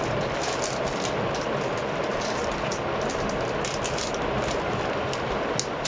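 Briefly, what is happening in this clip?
Steady background hiss with many light, irregular clicks and ticks scattered through it.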